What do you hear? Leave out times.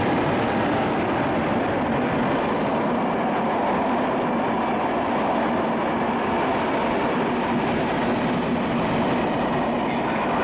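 Electric locomotive hauling a container freight train through a station.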